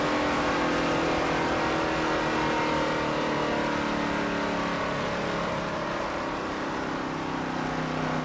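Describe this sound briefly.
Stock car's V8 engine running flat out at speed, heard from inside the cockpit over road and wind noise.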